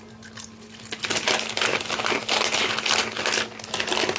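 A plastic bag of banana chips crinkling and rustling as it is handled, starting about half a second in.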